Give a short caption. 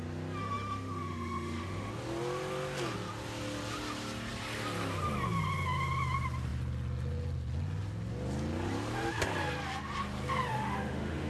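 A car engine revving hard over and over.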